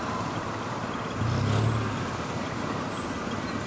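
Steady road-vehicle engine and traffic noise, with a louder low rumble swelling for about half a second around one and a half seconds in.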